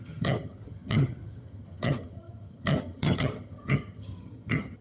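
Domestic pigs grunting: about eight short, separate grunts at uneven intervals, two of them in quick succession a little past the middle.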